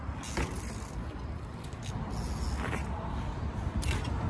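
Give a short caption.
Mountain bike clinking and rattling.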